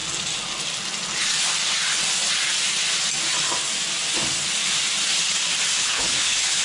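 Onions and spice paste sizzling in hot oil in a wok (kadai). The sizzle grows louder about a second in as the wet ground-masala paste is stirred into the oil, with a metal spatula scraping against the pan now and then.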